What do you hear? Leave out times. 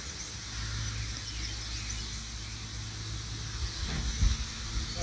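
Outdoor ambience: a low wind rumble on the microphone and footsteps as the camera is carried along.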